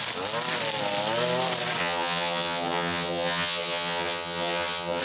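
String trimmer cutting tall grass, its engine pitch rising and falling over and over as it works, over a steady high hiss.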